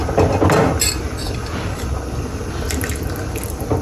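A wooden spatula knocks against a kadai twice in the first second of stirring, then a faint liquid sound of a simmering vegetable gravy with cornflour slurry dripping in, broken by a few light ticks.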